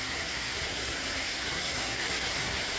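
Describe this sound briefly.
Steady summer rain falling, an even hiss.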